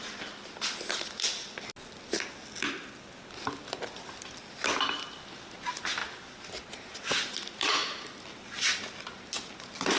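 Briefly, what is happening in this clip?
Metal pincers clicking and snapping as they pull nails from a cowboy boot's leather-board heel and pry the worn sole away, the old leather and leather board cracking and tearing as it comes off.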